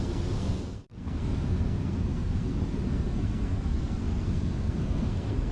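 Steady rush of a waterfall and churning white water close by, with wind buffeting the microphone. It cuts out for a moment about a second in, then carries on.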